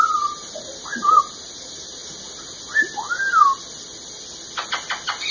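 Blue-fronted Amazon parrot whistling: a short gliding whistle at the start, another about half a second in, and a longer rising-then-falling whistle about two and a half seconds in, followed by a few quick clicks near the end.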